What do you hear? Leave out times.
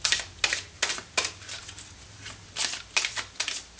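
Tarot cards being shuffled by hand: irregular crisp snaps and clicks of the cards, bunched in runs.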